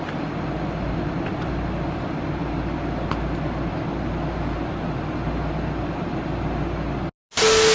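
Steady low background hiss with a few faint clicks, then a short dropout to silence near the end, followed by a loud TV-static effect: harsh hiss with a steady beep tone over it.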